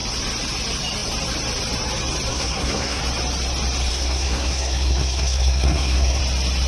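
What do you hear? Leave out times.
Steady din of automated syringe assembly machinery running: an even hiss over a low hum.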